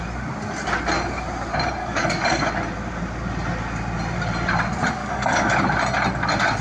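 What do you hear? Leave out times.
Tata Hitachi hydraulic excavator working: its diesel engine runs steadily, with bursts of clanking and scraping several times as the arm and bucket dig and swing.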